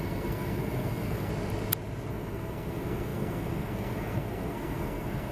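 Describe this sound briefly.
Steady low rumble of a car's engine and tyres on the road, heard from inside the moving car's cabin.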